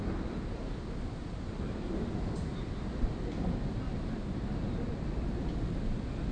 Nanya Park, North District, Hsinchu City - in the Park
A group of old people playing chess, wind, fighter, traffic sound, birds sound, Binaural recordings, Sony PCM D100+ Soundman OKM II
North District, Hsinchu City, Taiwan